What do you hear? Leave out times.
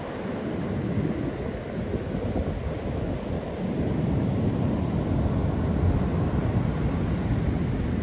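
Rough ocean surf breaking on a sandy beach.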